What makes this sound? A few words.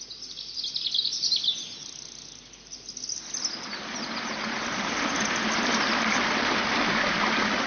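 birds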